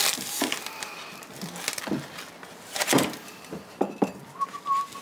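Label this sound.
whistling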